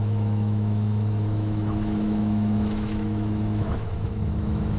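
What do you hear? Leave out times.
Twin Garrett TPE331 turboprop engines of a BAe Jetstream 32, heard from inside the cockpit during the landing roll: a steady engine and propeller drone with two low tones.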